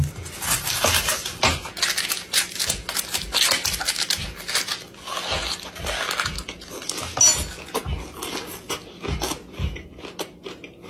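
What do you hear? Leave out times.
A whole raw onion being peeled and bitten into: irregular crackling of the papery skin and crisp crunching and chewing of the raw onion.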